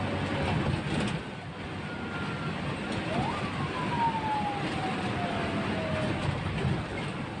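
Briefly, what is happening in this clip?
Steady engine and road noise of a moving bus heard from inside the driver's cab.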